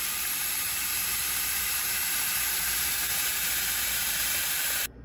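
Kitchen faucet running a steady stream of water into a stainless steel pot holding a fish head, filling the pot; the tap is shut off suddenly about four and a half seconds in.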